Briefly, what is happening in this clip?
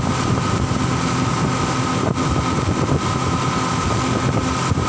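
Passenger speedboat running at speed: a steady engine drone with a few constant tones, mixed with wind and water rushing past.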